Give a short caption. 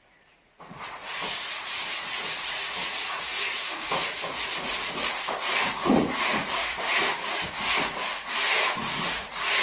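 Drywall being hand-sanded with a sanding pad.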